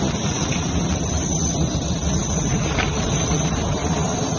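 Steady high-pitched buzz of night insects over a low outdoor rumble, with a couple of faint ticks.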